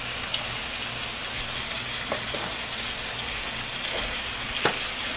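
Pork belly slices sizzling steadily on a hot grill plate as they are turned with metal tongs. A few light clicks come from the tongs and scissors, the sharpest about four and a half seconds in.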